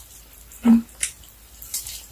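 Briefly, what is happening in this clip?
Close-up chewing of a bite of braised pork belly: wet, irregular smacking and squishing mouth sounds.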